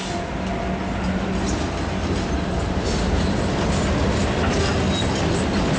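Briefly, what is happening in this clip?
Freight train passing close by: a Norfolk Southern diesel locomotive moves off and loaded log flatcars roll past, their steel wheels rumbling steadily on the rails.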